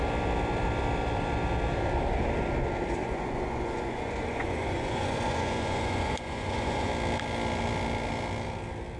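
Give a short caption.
Trane XE1000 central air conditioner condensing units running: a steady mechanical hum from the outdoor fans and compressors, with a few held tones.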